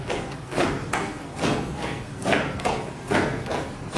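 Footsteps of a column of people marching in step on a hard floor, a thump roughly every half second.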